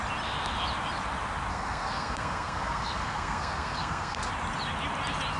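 Open-air field ambience: steady noise with faint, scattered bird chirps, and one sharp crack about four seconds in.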